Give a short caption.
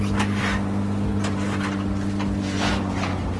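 Low steady engine hum as a car is driven slowly down a car hauler's steel ramp, with scattered sharp clicks and knocks from the ramp.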